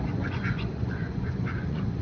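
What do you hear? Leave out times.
Several white domestic ducks quacking softly, a quick run of short quacks that goes on without a break.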